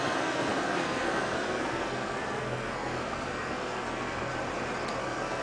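Mid-size coach's engine idling at normal (not fast) idle, heard from inside the passenger cabin as a steady low hum under a constant rush of air from the climate system.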